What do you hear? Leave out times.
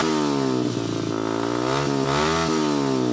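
Yamaha R15's single-cylinder four-stroke engine breathing through an Akrapovic carbon-fibre exhaust: after a brief click it starts up and idles steadily.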